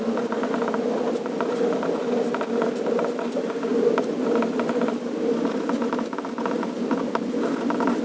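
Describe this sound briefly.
Extra-fine fountain pen nib of a Pilot Penmanship scratching across Rhodia dot-pad paper as a line of cursive is written, a continuous scratchy rasp with many small ticks from the strokes.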